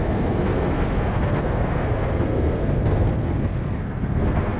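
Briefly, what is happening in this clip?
Steady road noise from a moving car: low tyre rumble mixed with wind buffeting the microphone, unbroken and fairly loud.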